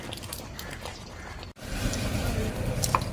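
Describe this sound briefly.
A steel ladle stirring thick jackfruit payasam in a large metal pan, with soft scrapes and small clicks.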